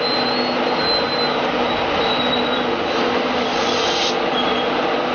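Class 91 electric locomotive at close range, giving a steady drone with several low steady tones and thin, high wheel squeals. A short hiss of about a second comes about three seconds in.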